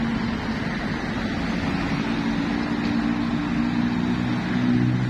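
Diesel engine of an intercity coach pulling away and driving closer, a steady low drone that grows a little stronger in the second half, over road traffic noise.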